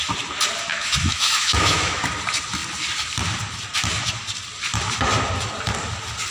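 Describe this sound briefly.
A basketball being dribbled on a bare concrete floor while players' feet slap and scuff as they run, making a string of irregular knocks and taps.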